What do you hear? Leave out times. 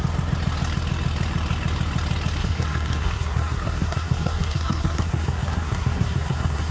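Tractor engine running with an even, rapid firing beat.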